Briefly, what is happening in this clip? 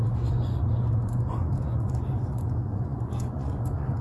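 A steady low hum with a rumbling noise under it, and faint light scrapes and ticks scattered over it.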